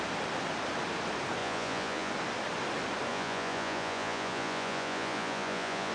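Steady rush of a rocky river's whitewater rapids, from a camcorder tape recording.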